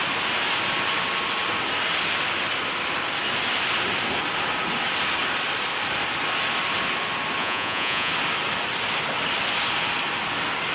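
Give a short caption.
Steady mechanical running noise of a robotic case packing line for bagged snacks: belt conveyors and the pick-and-place robot operating continuously, an even level with no pauses.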